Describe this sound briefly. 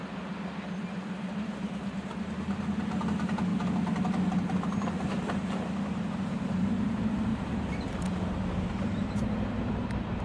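A diesel train rumbling by: a low steady drone that swells and fades, with scattered sharp clicks.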